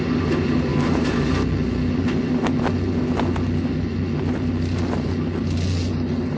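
A steady, low engine drone with a few scattered clicks.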